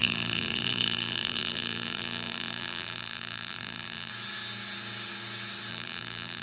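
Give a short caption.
Milling machine spindle running with a steady hum as a long-reach end mill takes a light finishing side cut in brass.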